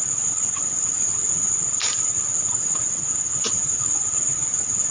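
Insects chirring steadily in a continuous high-pitched drone, with two sharp clicks, one about two seconds in and one a little under two seconds later.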